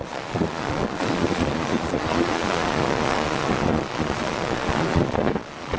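Strong wind buffeting the microphone over the rush of open sea, with a brief lull near the end.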